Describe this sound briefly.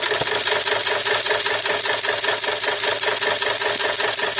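Small homemade model gas engine built from plumbing parts, running steadily on a simple home-built venturi carburetor with a rapid, even firing beat.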